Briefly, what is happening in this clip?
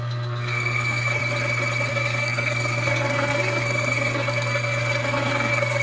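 G0704 benchtop milling machine running while machining an aluminium block, with a steady low hum.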